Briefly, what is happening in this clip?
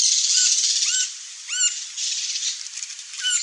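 Green-barred woodpecker calling.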